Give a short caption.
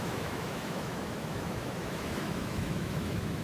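Pacific surf breaking and its foamy wash rushing up over the sand in a continuous loud hiss.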